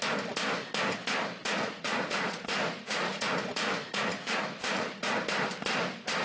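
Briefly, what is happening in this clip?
A baseball bat rapidly striking the metal case of a microwave oven.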